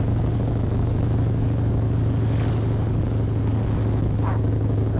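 Harley-Davidson Softail's V-twin engine running at a steady cruise, a constant low drone with road and wind noise over it.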